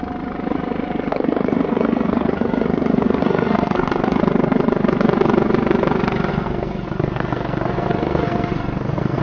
Washington Park, South Doctor Martin Luther King Junior Drive, Chicago, IL, USA - walking washington pk (bugs and helicopters)
10 August 2013, 14:20